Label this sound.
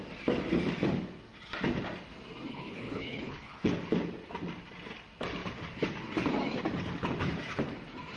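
RC car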